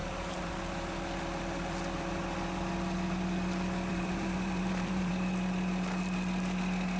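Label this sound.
diesel engine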